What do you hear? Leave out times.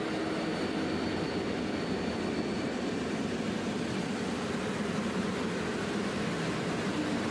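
Long locomotive-hauled passenger train, led by a Pesa Gryf (EU160) electric locomotive, braking into a station with a high steady wheel and brake squeal over rolling noise.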